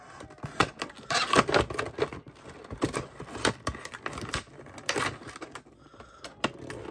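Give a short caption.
Plastic blister packaging and its cardboard backing card of a carded action figure being handled, giving an irregular run of crackles and clicks.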